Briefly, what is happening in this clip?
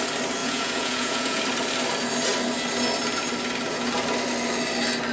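Bandsaw running steadily and cutting wood: a constant motor hum under the blade's rasping noise.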